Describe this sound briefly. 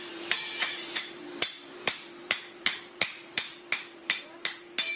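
Bench grinder's abrasive wheel grinding a steel trowel blade, a dense rasping sound over the steady hum of the motor.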